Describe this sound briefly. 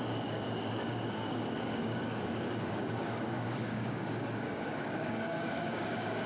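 E233-series electric commuter train pulling out of the platform, wheels and running gear rumbling steadily as it gathers speed.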